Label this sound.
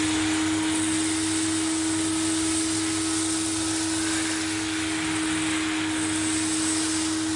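vacuum cleaner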